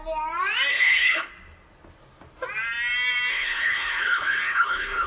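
Domestic cat yowling: a long drawn-out cry that rises in pitch and breaks off about one and a half seconds in, then after a short pause a second, longer yowl held steady and sinking slightly in pitch.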